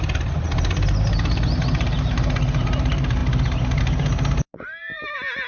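A tractor engine running with a rapid knocking beat, cutting off suddenly near the end. A horse whinnies right after.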